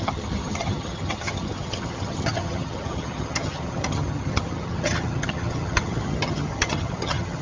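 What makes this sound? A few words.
utensil scraping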